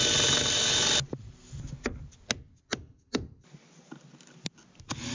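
Cordless drill spinning a 1 3/8-inch hole saw as it cuts into a boat's gunwale, stopping about a second in. Scattered light clicks and taps follow as a screw is set, and the drill runs again near the end.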